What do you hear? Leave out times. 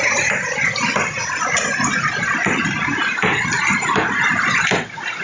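Hammer striking a stone boulder, chipping at the rock.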